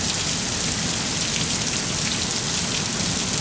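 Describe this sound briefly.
Heavy thunderstorm rain pouring steadily, an even, unbroken hiss.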